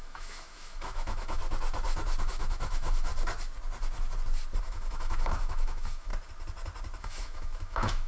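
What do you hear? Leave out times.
Wax crayon scribbling back and forth on paper, colouring in a large area.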